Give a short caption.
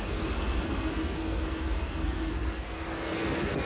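Jet airliner engines running at a steady pitch, a constant hum with one held tone.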